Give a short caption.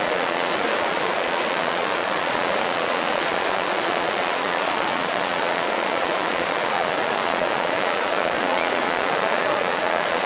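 Large statue fountain's water splashing into its basin, a steady rushing hiss, with a murmur of people's voices underneath.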